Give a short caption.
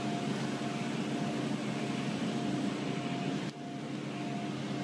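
Loud, steady din of cotton gin machinery running, a dense mechanical roar with a low drone and a tone that pulses at an even rate.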